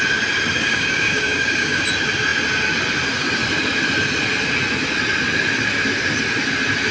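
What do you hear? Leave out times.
KTM ETS electric train passing at speed: a steady rumble of wheels on rail with a steady high whine over it.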